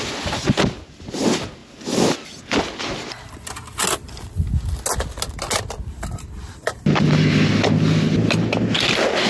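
Fabric rustling as a down sleeping bag is spread out, then sharp clicks and clinks of camping cookware and gear being set down. From about two thirds of the way in, a steady low hum runs under further clicks.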